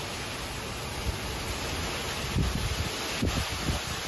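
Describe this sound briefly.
Hurricane wind and heavy rain: a loud, steady rushing noise that starts abruptly.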